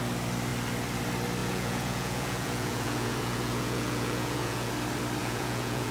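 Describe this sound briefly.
Viking aircraft engine and propeller running steadily at constant speed on the ground, the engine kept running off its battery until the battery dies.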